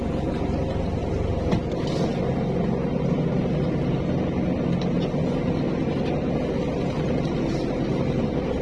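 Fishing boat's engine running steadily, a constant low drone, with water washing along the hull.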